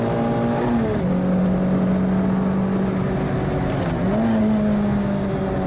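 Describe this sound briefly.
Renault Clio RS 2.0 16-valve four-cylinder engine on a Supersprint exhaust (sports metal cat, centre and rear silencers), heard from inside the cabin while driven hard. The engine note climbs and drops back sharply several times, holds high at around 6,000 rpm.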